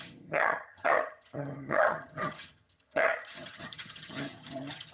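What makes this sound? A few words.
dog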